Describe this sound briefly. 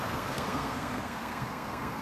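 A vehicle passing by.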